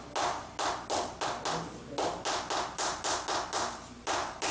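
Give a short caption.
Chalk writing on a chalkboard.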